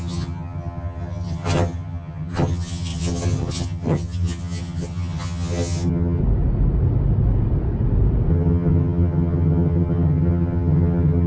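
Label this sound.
car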